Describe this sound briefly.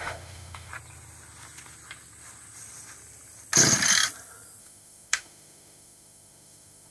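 Echo two-stroke string trimmer's recoil starter being pulled: one pull, a pause.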